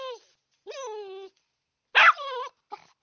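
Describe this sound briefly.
Dogs barking and whining: a run of short yips and whines, several falling in pitch, with three louder sharp barks in among them.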